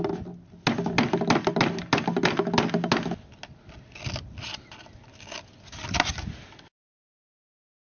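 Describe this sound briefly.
Claw hammer tapping on a metal lid and a wooden box: quick runs of light knocks and clicks.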